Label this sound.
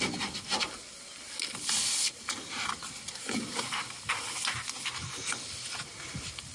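squeegee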